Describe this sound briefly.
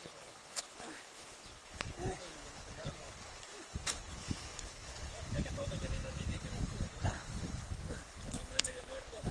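Distant, indistinct voices over the steady rush of a shallow river, with scattered sharp clicks and clinks.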